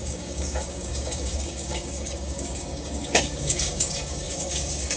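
Bacon frying in a pan, a steady sizzling hiss, with a few sharp clicks of a utensil against the pan.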